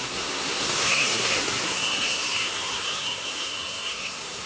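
Steady rush of water from splash-pad fountain jets filling an echoing indoor waterpark, with distant children's high-pitched squeals from about a second in.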